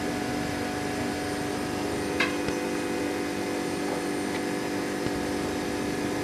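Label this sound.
hum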